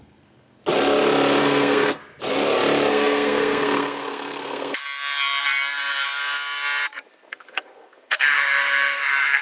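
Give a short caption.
Cordless drill boring through the plastic lid of a 55-gallon barrel in two short runs.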